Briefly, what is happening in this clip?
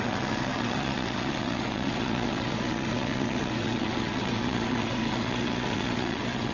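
John Deere tractor engine running steadily as the tractor drives along a sandy track.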